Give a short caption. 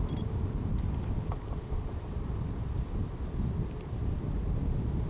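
Steady low rumble of wind and water on an action-camera microphone out on the water in a small boat.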